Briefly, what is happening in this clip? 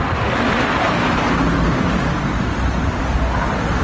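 Road traffic: cars driving past along a street.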